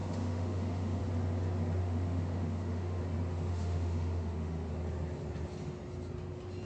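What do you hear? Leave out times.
A heavy diesel engine, most likely the road-construction machinery such as the motor grader, runs steadily with a constant low drone and an even pitch. Road vehicles pass over it.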